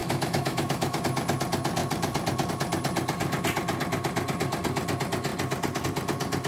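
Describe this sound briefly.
CNY portable embroidery machine stitching at speed, its needle mechanism clattering in a rapid, even rhythm as it sews out a test design.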